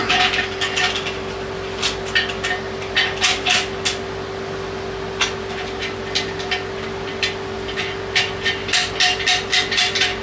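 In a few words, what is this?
plumbing fittings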